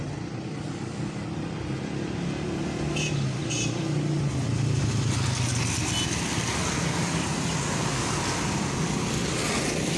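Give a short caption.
Street traffic: motorcycles and cars running past on the road.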